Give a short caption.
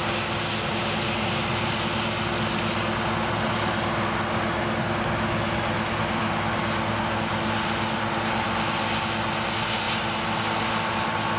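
Claas Lexion 560 combine harvester running steadily while threshing soybeans: a steady diesel drone with the hum of the threshing machinery.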